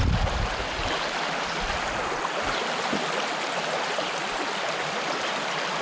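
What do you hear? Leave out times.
Shallow river water rippling over a gravel riffle, a steady rushing.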